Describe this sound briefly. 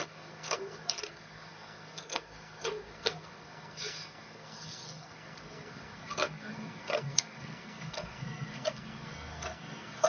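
Scissors snipping through fabric.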